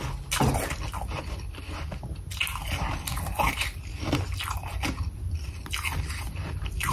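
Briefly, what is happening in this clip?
Humidifier freezer frost being chewed close up: irregular, crisp crunches of powdery ice, a few of them much louder than the rest.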